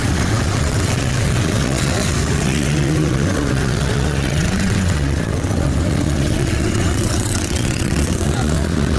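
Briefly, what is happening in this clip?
A procession of motorcycles riding past, engines running and revving.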